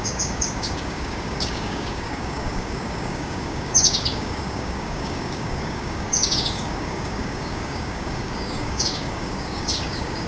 Roche Merveilleuse, Réunion - Calme de la forêt sans le tourisme héliporté (matin)
Les oiseaux ont encore l'habitude de ne pas être actifs aux horaires habituellement occupé par les hélicoptères.